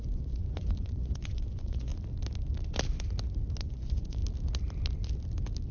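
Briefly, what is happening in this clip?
Wood fire burning in a fireplace: a steady low rumble from the flames, with frequent small irregular crackles and pops from the burning logs.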